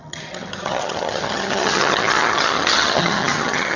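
A violin's last note dies away, then the congregation breaks into applause: a growing wash of hand claps and taps mixed with murmuring voices.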